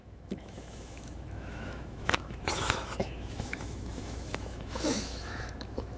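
A person eating thick chana dal with mutton by hand, picked up close on a lapel microphone: chewing and wet mouth smacks with a few sharp clicks in the middle, and a short breathy sound about four and a half seconds in.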